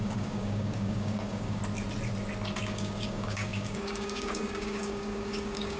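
Close wet eating sounds from someone eating fried chicken with her fingers: scattered lip smacks, finger-licking and chewing clicks, faint.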